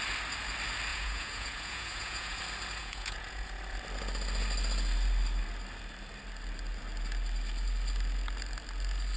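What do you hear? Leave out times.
Enduro motorcycle running on the road with wind rushing over a helmet-mounted camera.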